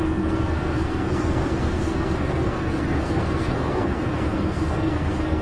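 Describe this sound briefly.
Steady low drone of a tour bus's engine heard from inside the cabin, with a faint steady tone running under it. Bursts of indistinct talk come and go over it.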